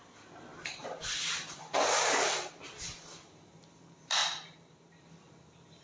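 Handling and rustling noises as a cross-line laser level on a tripod is switched on, with one sharp click about four seconds in. A faint low hum runs underneath.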